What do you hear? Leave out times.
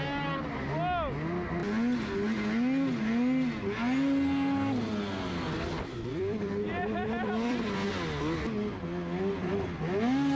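Two-stroke snowmobile engine revving up and down again and again, loud and close, as the sled is ridden through deep powder.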